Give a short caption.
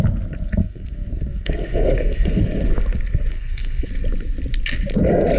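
Water gurgling and sloshing around an underwater camera, with scattered knocks.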